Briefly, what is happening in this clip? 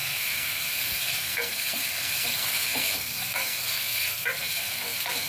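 Chopped onions and green chillies sizzling in hot oil in a stainless-steel pressure cooker, stirred with a wooden spoon that scrapes and knocks against the steel.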